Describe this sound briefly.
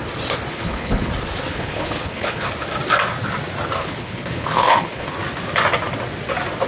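Insects chirring steadily at a high pitch with a fast pulsing texture.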